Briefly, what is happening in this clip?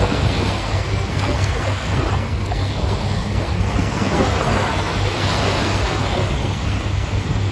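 Sea waves washing in.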